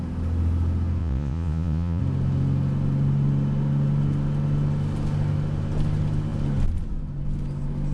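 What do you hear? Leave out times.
Dennis Trident double-decker bus engine working hard, heard from inside the bus.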